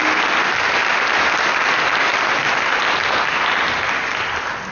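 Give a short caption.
Audience applauding steadily.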